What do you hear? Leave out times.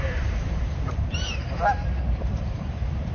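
Waterbirds calling on a pond.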